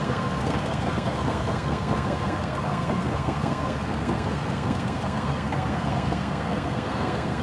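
Shantui crawler bulldozer's diesel engine running steadily, with a faint steady whine alongside it.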